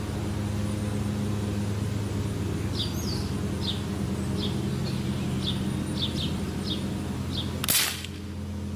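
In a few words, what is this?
gunshot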